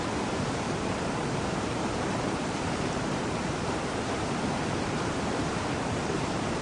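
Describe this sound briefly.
Small waterfall and mountain stream rushing steadily over boulders, an even wash of water noise without pauses or changes.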